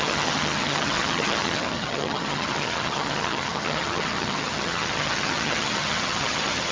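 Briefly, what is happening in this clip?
Small waterfall spilling over rocks in several thin cascades: a steady rush of falling water.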